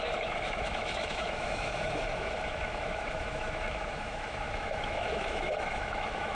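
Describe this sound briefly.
Underwater ambience picked up by a camera below the surface: a steady muffled hum and water noise, with a few faint clicks.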